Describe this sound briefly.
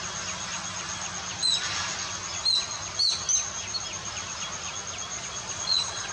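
Outdoor wetland ambience: many short bird chirps and calls over a steady high-pitched insect buzz.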